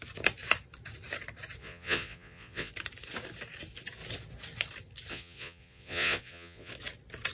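Scissors snipping through a sheet of paper in a run of short, irregular snips, with the paper rustling; a longer, louder rustle about six seconds in.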